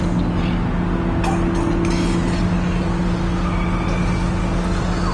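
Steady machinery drone at a constant level: a low mechanical hum with two steady tones over a rumble, like a generator or engine running without pause. Faint high squeaks come through over it in the second half.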